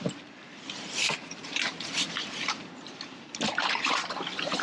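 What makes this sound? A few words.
landing net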